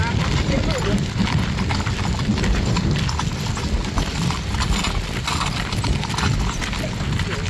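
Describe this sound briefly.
A loaded two-wheeled hand truck rolling over a rough dirt road, its wheels and frame knocking irregularly, with footsteps on the dirt.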